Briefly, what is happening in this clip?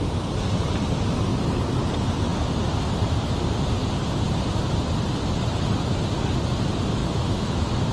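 Water spilling over a wide low dam and crashing into the pool below, a steady, unbroken rushing noise.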